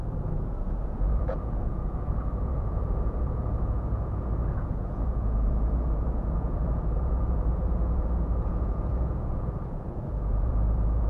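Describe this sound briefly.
Cab interior of a Scania R450 truck on the move.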